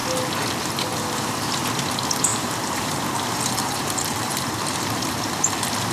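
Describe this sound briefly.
Steady rain falling, with water trickling and scattered drops ticking on surfaces.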